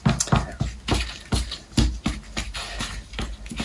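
Wooden craft stick stirring thick acrylic paint and pouring medium in a plastic cup, scraping and knocking against the cup's sides and bottom in a string of irregular soft clicks.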